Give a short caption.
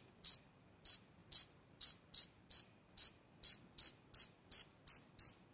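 A single cricket chirping close by.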